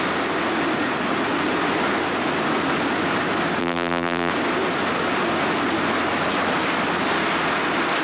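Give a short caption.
Homemade rail cart, driven by a motorbike engine, running along a disused track: a loud, steady rush of the engine and the wheels on the rails.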